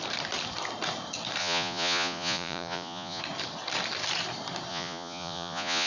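Thin plastic bag of chili sauce crinkling and rustling in the hands as its tie is unwound and the bag is pulled open, with irregular small clicks and crackles.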